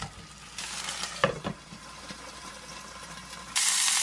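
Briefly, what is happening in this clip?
Tofu slices frying in hot oil in a nonstick frying pan.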